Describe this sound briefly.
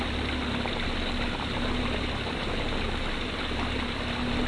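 Boat motor running steadily: a low drone with a wavering hum, over the rush of water.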